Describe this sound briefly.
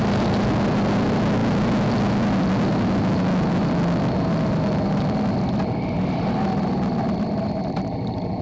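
Motorcycle engine running at a steady road speed under heavy wind and road noise, as picked up by a handlebar-mounted dash recorder's microphone.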